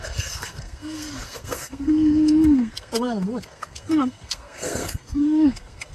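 A woman's wordless hums of enjoyment, "mmm" sounds, several short ones and one held for about a second, while she chews with wet mouth clicks and smacks.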